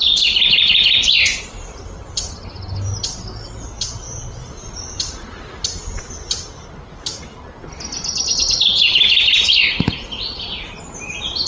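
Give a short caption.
Songbird singing.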